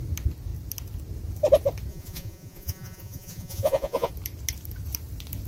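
Two short bursts of low clucking calls, a few quick notes about one and a half seconds in and a longer run of four or five about three and a half seconds in, over faint scattered clicks.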